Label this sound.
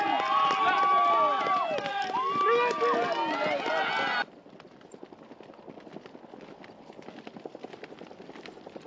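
gunfire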